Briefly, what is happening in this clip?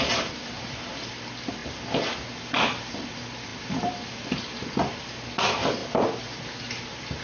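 Knives chopping carrots and a peeled root vegetable on plastic cutting boards.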